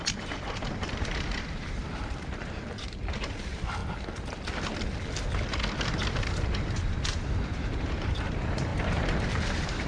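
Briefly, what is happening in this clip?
Wind rushing and buffeting over a GoPro's microphone.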